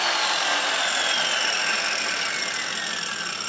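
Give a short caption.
Angle grinder sharpening the edge of a steel lawn mower blade clamped in a vise, with a loud, steady grinding noise.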